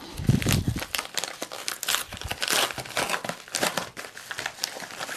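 A paper mailer envelope being opened and handled, crinkling and rustling, then the clear plastic bag inside crinkling as it is pulled out. A dull thump about half a second in.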